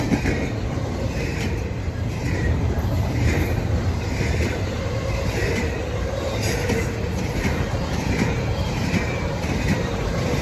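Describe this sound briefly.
Double-stack intermodal well cars of a long freight train rolling past at speed: a steady rumble of steel wheels on rail with a regular clickety-clack from the wheels passing over the track.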